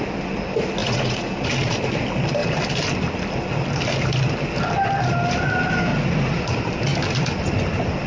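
Soaked basmati rice being tipped from a steel container into a pot of boiling water, with light knocks and scrapes of the metal container against the pot, over the steady hiss of the boiling water. A faint whistle-like call sounds about five seconds in.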